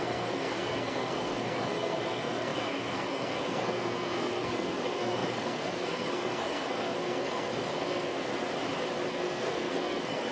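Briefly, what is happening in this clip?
Haas VF-2TR CNC vertical machining center running a job.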